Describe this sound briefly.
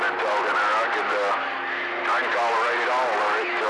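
Voices received over a CB radio, with steady tones lying under them.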